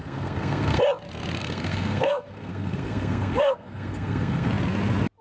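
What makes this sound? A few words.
dog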